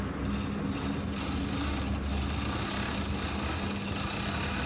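Yamata four-thread industrial overlock machine (serger) running steadily, stitching an overlocked edge along fabric: a test seam after the stitch spacing was adjusted.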